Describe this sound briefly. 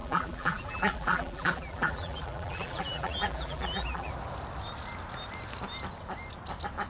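Mallard duck quacking.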